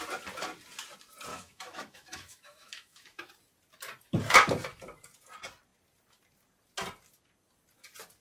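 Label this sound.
drill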